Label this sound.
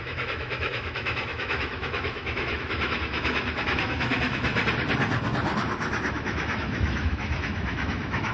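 steam train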